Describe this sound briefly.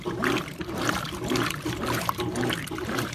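Brastemp Clean BWC 11 top-loading washing machine agitating a tub of water with no clothes in it, running on water only to flush out residue from its reassembly after a mechanical overhaul. The water sloshes and churns in a steady rhythm over a constant low hum.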